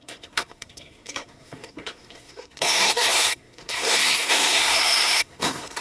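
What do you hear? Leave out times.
Hands dismantling a small camera gimbal: scattered clicks and taps of small screws, tools and plastic parts.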